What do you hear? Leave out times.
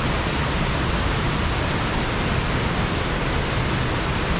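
Rushing water of a mountain stream tumbling through a rocky gorge, a steady, even rush.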